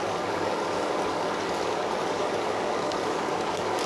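Cream sauce with turkey simmering in a pan: a steady, fine bubbling crackle. A brief crinkle of the foil cheese wrapper near the end.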